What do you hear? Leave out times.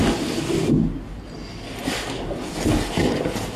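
Black fabric carrying bag for an LED ring light being handled and turned over: irregular fabric rustling with a few sharper scuffs.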